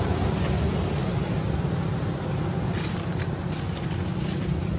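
Steady outdoor rumble of wind on the microphone, with a few brief clicks about three seconds in.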